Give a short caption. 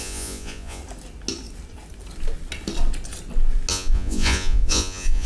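Metal forks clinking and scraping against ceramic plates as two people eat noodles.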